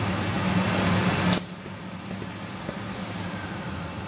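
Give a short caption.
Wrap-around case packer running.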